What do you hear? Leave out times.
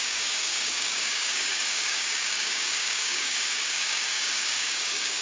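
Coolant spraying with a steady, loud hiss inside a Brother Speedio M300X3 multi-tasking machine as it machines a metal part.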